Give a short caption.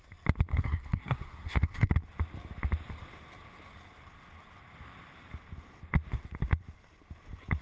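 Snowboard sliding down a snowy run: the board scraping and hissing over uneven snow.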